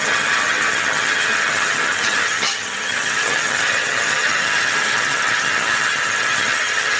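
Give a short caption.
Traub automatic lathe and workshop machinery running: a steady mechanical hiss and whir with a low hum.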